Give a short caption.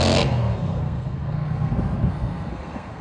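A car drives past close by.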